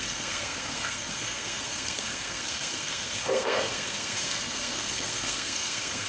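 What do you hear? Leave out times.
Whole spices sizzling in oil and a little water in a pan over raised heat, a steady low sizzle.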